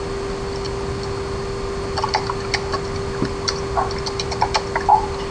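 Computer keyboard and mouse clicking in short irregular runs, starting about two seconds in, over a faint steady hum.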